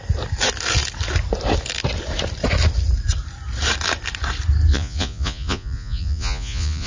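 Dry bamboo leaf litter and shoot sheaths crackling and crunching as they are disturbed, in irregular sharp clicks over a low rumble.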